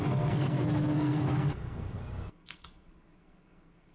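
Loud rushing noise with a steady electrical hum from an arc fault in an outdoor switchgear cabinet as it pours smoke. The noise cuts off abruptly under two seconds in, leaving a low murmur, then near quiet with one faint click.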